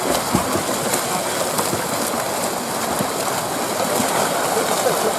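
Water polo players swimming hard across a pool, a steady wash of splashing from many arms and kicks.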